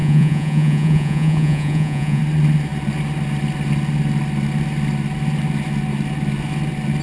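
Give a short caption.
Jet ski engine running steadily under way, with water and wind noise.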